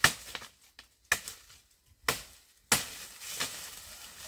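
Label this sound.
knocking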